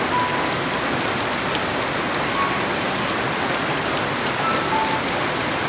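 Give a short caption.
Steady rain falling on garden foliage and wet ground: an even hiss with no breaks. A few faint short tones come through here and there.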